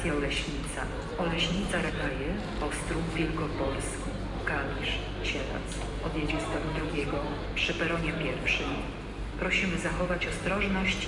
Railway Station, Wrocław, Poland - (63) Stations annoucements
Station's announcements - underground.
binaural recording with Soundman OKM + Sony D100
sound posted by Katarzyna Trzeciak